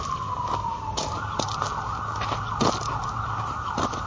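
Emergency-vehicle siren, its wail sliding down in pitch and then switching to a rapid warbling yelp about a second in, over footsteps crunching on gravel.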